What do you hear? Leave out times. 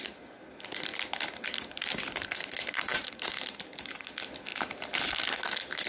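Foil wrapper of a sealed Pokémon TCG Fusion Strike booster pack crinkling and crackling in irregular flurries as it is gripped and pulled at by hand, with tearing sounds. The pack resists opening.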